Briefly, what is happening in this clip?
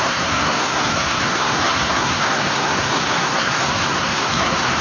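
Heavy rain falling steadily on and around the metal roof of a shelter, with water pouring off the roof's edge.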